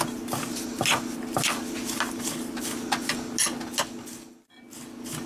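A metal spoon stirring a crumbly pecan streusel in a glass bowl, giving irregular clinks and scrapes against the glass over a steady low background hum.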